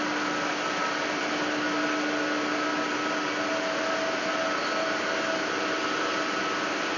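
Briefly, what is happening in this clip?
Steady machine noise of a running aluminium cable-sheathing extrusion line: an even hiss with a few steady hums.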